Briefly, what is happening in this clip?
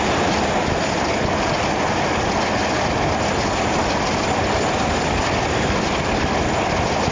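Class 47 diesel locomotive's Sulzer 12-cylinder engine running under power as it gets away, heard from outside the cab window with the rush of wind and the wheels on the track. The sound is loud and steady.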